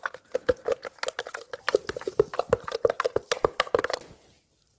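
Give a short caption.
Fluid Film rust inhibitor being dabbed and smeared onto the steel splined shaft of a hydraulic drive motor.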